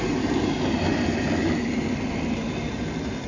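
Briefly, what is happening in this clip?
Open cable car running along its steel cable.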